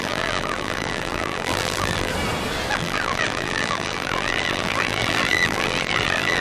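A seabird colony calling: many short, overlapping squawks and calls over a steady wash of surf and wind.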